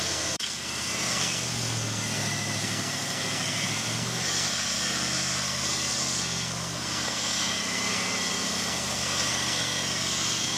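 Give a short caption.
The freshly rebuilt engine of a 1986 Ford F250 pickup running while the truck is driven at low speed, its note rising and falling with the throttle. It is running smoothly.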